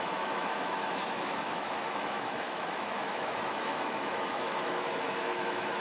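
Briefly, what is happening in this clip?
Blanchard #27-48 vertical-spindle rotary surface grinder running under power: a loud, steady machine noise with a constant hum, mixed with coolant pouring into the tank.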